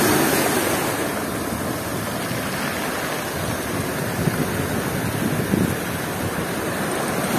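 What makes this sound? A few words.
sea waves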